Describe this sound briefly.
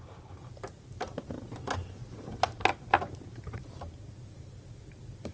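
Light taps and clicks of plastic Littlest Pet Shop figurines being moved by hand and set down on a tabletop.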